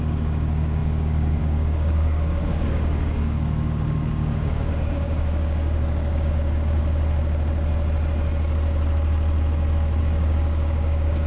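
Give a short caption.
UTB 445 4x4 tractor's diesel engine running steadily under load, heard from inside the cab, driving a rear-mounted rotary tiller through the soil.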